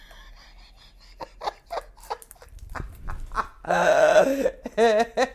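A woman laughing in short breathy bursts, ending in a few quick voiced "ha" pulses, with a run of soft clicks about one and a half seconds in.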